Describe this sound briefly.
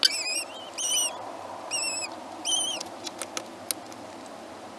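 Newly hatched Eurasian kestrel chicks cheeping in quick runs of high, thin begging calls while the female feeds them.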